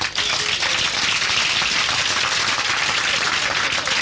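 Crowd applauding: dense, steady clapping that swells in within the first half second.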